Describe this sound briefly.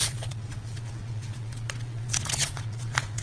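Wax paper wrapper of a 1986 Topps baseball card pack crinkling and tearing as the pack is opened.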